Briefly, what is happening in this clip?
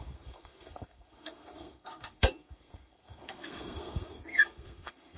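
Irregular metallic clinks, knocks and rattles from the Fiat 54C tractor's rear hitch linkage and chains being shifted and pinned by hand while a plough is attached.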